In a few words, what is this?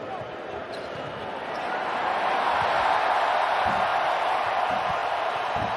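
crowd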